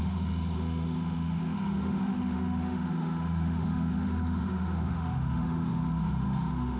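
Large outdoor sound system (horeg) playing at high volume: a steady, heavy bass drone with sustained tones above it, distorted by the loudness.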